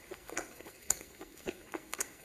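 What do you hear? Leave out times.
A person chewing and biting into steamed snake, with many short crunches and clicks.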